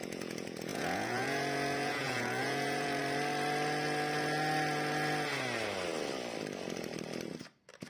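Maruyama 26cc two-stroke brush cutter engine running, revved up about a second in and held high for around four seconds, then dropping back to idle. The sound cuts out briefly near the end.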